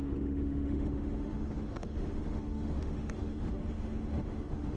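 Adventure motorcycle's engine droning steadily at highway cruising speed, with low wind rumble and a few faint ticks.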